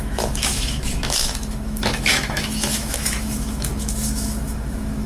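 Sliding-blade paper trimmer cutting patterned cardstock: a run of scrapes and clicks as the blade carriage slides along the rail and the paper is shifted, thinning out over the last couple of seconds.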